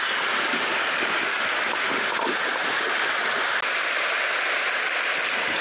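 Clear mountain stream running over stones in a steady rushing hiss, with a few light clicks a little after two seconds in.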